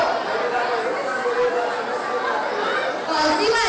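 Speech only: actors' dialogue on a stage, picked up through microphones in a large hall and getting louder near the end.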